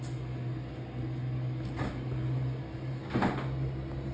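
Plastic action figure and its small accessories being handled on a wooden table, giving three short knocks and clacks, the loudest about three and a half seconds in, over a steady low hum.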